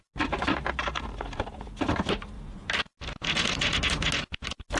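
A run of light clicks, taps and knocks from small parts being handled by hand at the workbench, with a longer scrape about three and a half seconds in.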